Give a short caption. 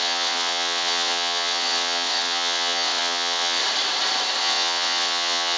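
RC model jet turbine engine running at high speed: a loud, steady rush with a high whine that climbs in pitch in two steps.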